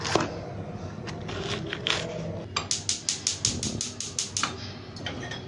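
A few knife strikes chopping vegetables on a board. About two and a half seconds in, a gas stove's spark igniter clicks rapidly, about six clicks a second for two seconds, until the burner lights.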